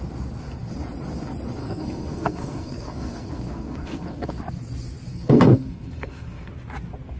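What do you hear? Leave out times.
Small handheld butane torch running with a steady hiss, passed over wet poured acrylic paint to bring up cells.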